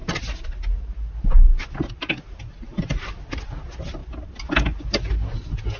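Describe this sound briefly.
Irregular clicks, clinks and knocks of hand tools and metal parts during suspension work.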